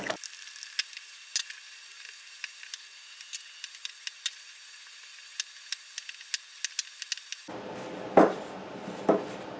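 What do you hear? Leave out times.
Dough being mixed and kneaded by hand in a glass bowl.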